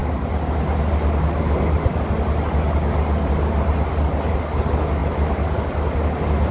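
Steady low rumble and hum of room noise, with a few faint ticks.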